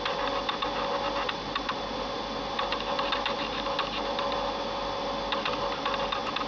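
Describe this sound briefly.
Small plastic button clicks, pressed irregularly in short quick runs, over a steady electrical hum with a faint high whine.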